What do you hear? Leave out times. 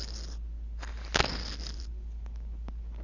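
Brush bristles swept and rubbed over a tablet's microphone.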